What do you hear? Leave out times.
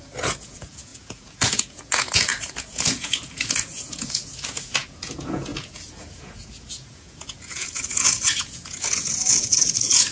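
Dry soap being cut and crumbled by hand: crisp crackling and scraping with many sharp clicks.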